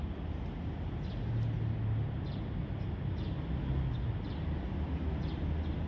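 Steady low outdoor rumble and hiss, with a small bird chirping short high notes about eight times at irregular intervals.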